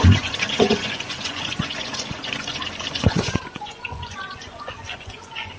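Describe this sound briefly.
Menudo sauce bubbling faintly in a frying pan, with a few light clicks and scrapes of a spoon against the pan as the stew is scooped onto a plate.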